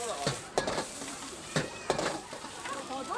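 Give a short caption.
Stir-frying in a wok over high heat: food sizzling steadily while a metal ladle and spatula scrape and knock against the wok.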